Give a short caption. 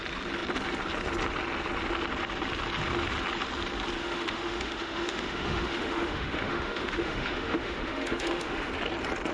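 Mountain bike being ridden along a dirt trail.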